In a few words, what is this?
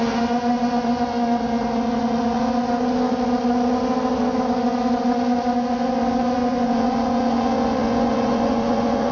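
drone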